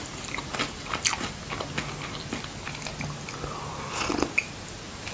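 Close-miked mouth sounds of chewing a Raffaello coconut-almond sweet, faint, with occasional small crunches of the almond centre. Near the end comes a sip of tea from a mug.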